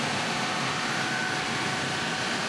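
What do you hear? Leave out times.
Wood sawdust making machine, a crusher that grinds whole logs into fine powder, running steadily under load with a loud, even noise as it discharges sawdust.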